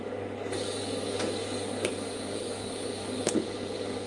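TIG welding torch hissing steadily while a tack weld is put on stainless steel strip. The hiss starts abruptly just under a second in, with a few faint clicks, over a low electrical hum.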